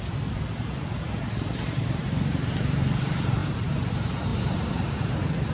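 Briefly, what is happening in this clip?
Steady outdoor ambience: a constant high-pitched drone over a low, even rumble, with no distinct calls or knocks.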